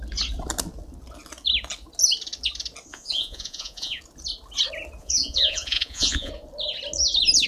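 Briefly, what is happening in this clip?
Many small birds at a garden seed feeder chirping and twittering in quick overlapping calls, with wing flaps from birds coming and going.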